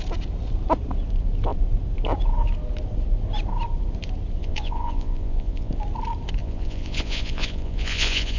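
Newborn puppies whimpering in short, high squeaks about once a second, with small clicks and a brief rustle near the end.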